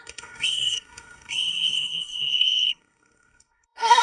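Referee's whistle giving the game signal: a short blast, then a longer steady blast of about a second and a half.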